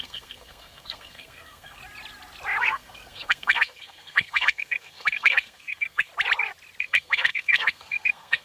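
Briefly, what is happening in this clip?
Common quail calling.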